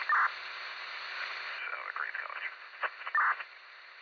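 Police two-way radio: a short two-note chirp as it opens, then a thin band of static with a faint garbled voice, a second chirp about three and a half seconds in, then steady hiss.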